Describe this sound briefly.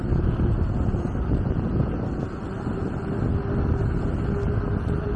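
Wind buffeting the microphone of a handlebar-mounted camera on a bicycle riding uphill: a loud, steady low rumble.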